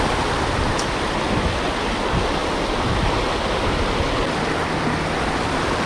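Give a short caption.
Fast-flowing creek water rushing steadily, with the river running high.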